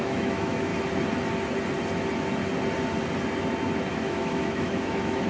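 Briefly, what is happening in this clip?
Steady mechanical hum of a rotary wood clamp press running under its electric motor.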